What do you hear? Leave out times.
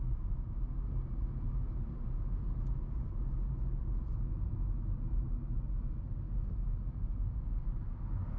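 Car driving on a city street, heard from inside the cabin: a steady low road and engine rumble.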